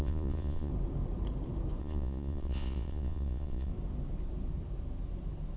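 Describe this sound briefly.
A car driving on a paved road, heard from inside the cabin: a steady low rumble of engine and tyre noise, with faint shifting engine tones and a few brief faint clicks.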